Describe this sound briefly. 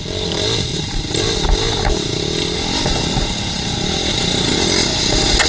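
Dirt bike engine heard from onboard, revving up and down as the throttle is worked, with rattles and knocks from the bike over rough trail.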